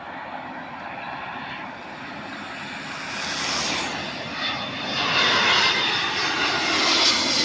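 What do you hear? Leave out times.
Airbus A350-900 jet airliner on landing approach, its Rolls-Royce Trent XWB turbofans swelling to a loud roar as it passes low overhead, with the whine falling in pitch as it goes by. The roar eases.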